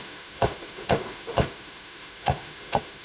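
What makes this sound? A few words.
knife chopping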